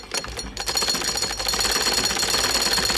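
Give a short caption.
Black Rinco treadle sewing machine starting up.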